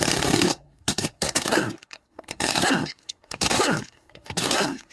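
Pneumatic impact wrench zipping a car wheel's lug nuts loose in a series of short bursts, the first the longest. In the later bursts the air motor's whine rises and falls as the trigger is pulled and released.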